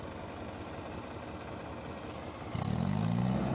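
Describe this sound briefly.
Diesel tractor engines idling.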